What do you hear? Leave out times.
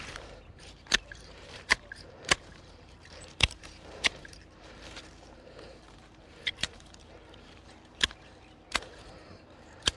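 Hand pruning shears cutting grapevine canes.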